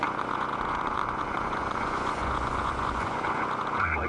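HF radio receiver static: a steady hiss that switches on abruptly about a quarter second in, over the steady drone of the Beechcraft Bonanza's piston engine.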